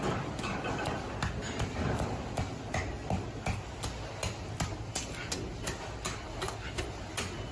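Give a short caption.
A long filleting knife ticking against a longtooth grouper's rib bones as it cuts the fillet away from the ribs.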